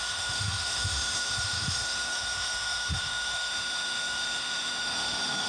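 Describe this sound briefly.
Looftlighter electric fire starter blowing superheated air onto oak wood to light it: a steady fan whine with a high hiss that holds unchanged.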